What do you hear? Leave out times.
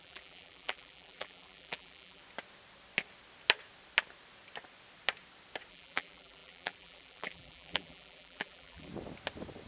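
Footsteps climbing concrete stairs.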